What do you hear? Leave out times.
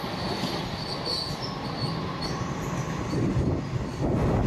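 Trains running through a station.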